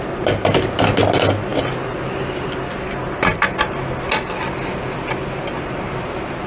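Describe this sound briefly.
Steel C-clamps clinking and knocking as they are handled and tightened against a wooden block on a drum shell.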